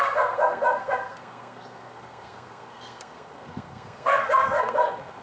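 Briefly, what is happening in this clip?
Dog barking in scattered bouts.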